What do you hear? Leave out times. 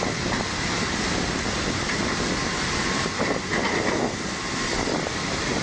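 Steady, loud rushing of a fast-flowing flooded river, mixed with the running of a tracked excavator's diesel engine as it works its arm in the current.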